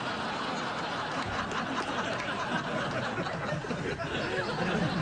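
Studio audience laughing loudly and steadily, starting abruptly right after the host's punchline.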